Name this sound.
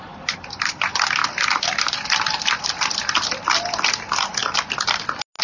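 applause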